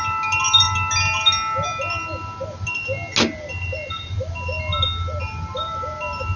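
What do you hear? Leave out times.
Chimes ringing in a sound-healing session: many bright, overlapping tinkling notes struck in quick succession.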